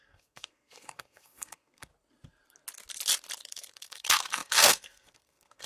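Foil trading-card pack wrapper being torn open and crinkled by hand. Light rustles come first, then a loud run of crackling tearing about three seconds in and one more burst near the end.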